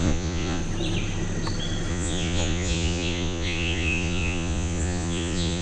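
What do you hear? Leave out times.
Forest ambience: birds chattering in repeated bursts over a steady high insect whine and a low steady hum.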